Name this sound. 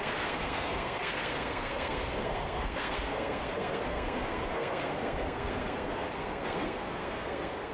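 freight train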